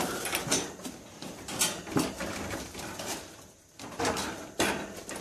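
Irregular rustling and light knocks and clatters from handling at a wire rat cage and its door.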